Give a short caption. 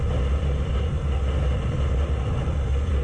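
Yamaha YZF-R3's parallel-twin engine running at a steady cruising speed, under heavy wind noise on the camera's microphone. The engine note holds steady with no shifts or revving.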